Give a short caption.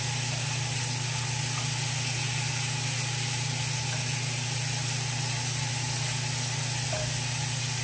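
Minced onion, scallion, bell pepper and thyme sizzling in hot melted butter in a frying pan, over a steady low hum.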